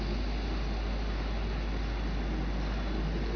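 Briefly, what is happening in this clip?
Steady outdoor background noise: a constant low rumble and hiss with faint engine sounds of road traffic.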